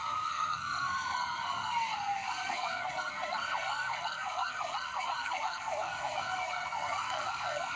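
Several emergency sirens sounding together: slow wails rising and falling, layered over a fast yelp cycling about twice a second.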